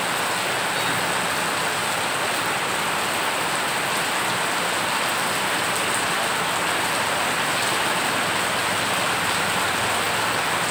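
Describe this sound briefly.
Heavy rain pouring onto a road already covered in water, a steady, even hiss of countless drops splashing into the flooding surface.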